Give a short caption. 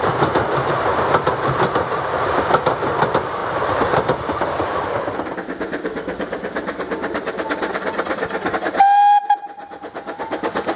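Narrow-gauge passenger carriages rumble and clatter over a timber trestle bridge.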